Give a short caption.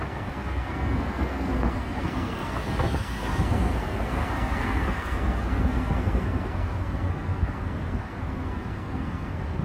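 City street traffic: vehicles running past in a continuous wash of road noise, heaviest in a deep low rumble.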